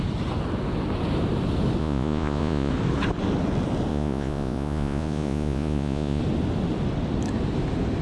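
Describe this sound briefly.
Ocean surf breaking and washing up a beach, a steady rushing wash that swells and eases, with wind buffeting the microphone.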